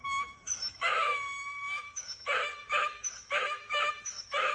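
Donkey braying: a long drawn-out note, then a loud rhythmic run of hee-haw strokes, about two to three a second.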